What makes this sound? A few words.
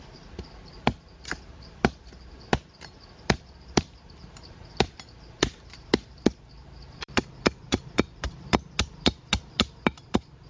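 knife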